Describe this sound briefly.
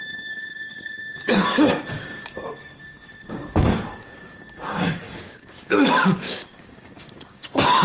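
A man coughing and choking in repeated hard fits, with short gasps between them.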